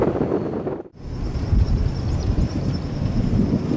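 Wind buffeting the microphone outdoors, a low rumbling noise. About a second in, the sound drops out briefly at an edit, then the wind resumes with a faint steady high tone over it.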